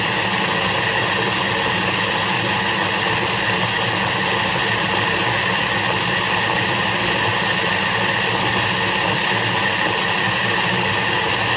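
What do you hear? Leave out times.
Blender running steadily, blending frozen strawberries with heavy cream into ice cream; an even, unchanging motor noise.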